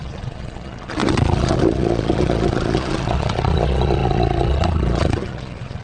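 Mercury outboard motor on an inflatable boat, running low at first, then revved for about four seconds from just over half a second in before dropping back, its propeller churning up mud in shallow water. A few sharp clicks sound while it is revved.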